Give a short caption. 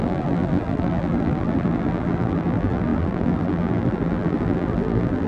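Loud, steady rush of floodwater pouring through a dam's open spillway gates and churning in the channel below.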